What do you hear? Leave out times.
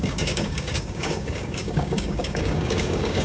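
Loaded metal utility cart being pushed, its wheels rolling and its frame and load rattling continuously.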